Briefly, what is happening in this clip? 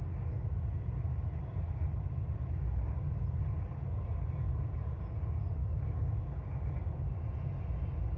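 Dubai Metro train running at speed, heard from inside the front car: a steady, loud low rumble with a faint hum above it.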